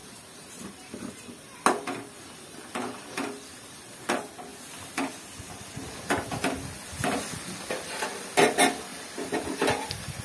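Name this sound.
spoon and pan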